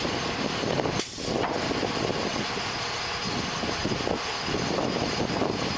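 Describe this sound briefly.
Diesel engines of truck-mounted mobile cranes running steadily, driving the cranes' hydraulics as they lift a heavy load.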